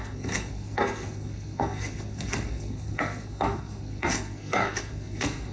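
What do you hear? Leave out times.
Kitchen knife chopping fresh cilantro leaves on a cutting board.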